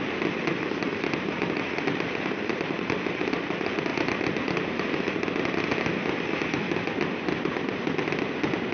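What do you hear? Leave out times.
Fireworks going off in a continuous barrage of rapid crackling and popping, with no pause. The sound comes from aerial shells bursting overhead and ground fountains spraying sparks.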